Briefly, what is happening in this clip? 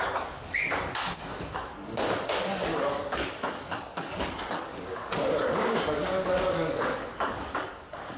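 Table tennis balls clicking off bats and table tops in quick rallies, many sharp hits, with voices talking in the background.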